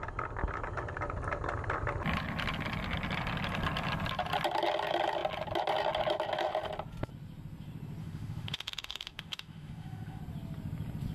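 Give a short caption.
Marbles rolling down carved wooden marble-run tracks, with a steady rumble and many quick clicks as they knock against the channel walls and each other.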